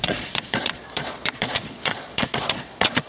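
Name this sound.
shovel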